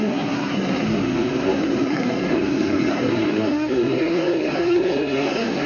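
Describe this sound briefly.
V8 hot rod pulling tractor engines running hard at high revs under load while pulling the sled.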